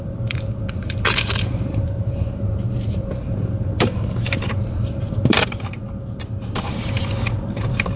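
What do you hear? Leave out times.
Plastic clicks, knocks and rattles of a car's glove box being opened and dropped down and its cabin air filter cover unclipped.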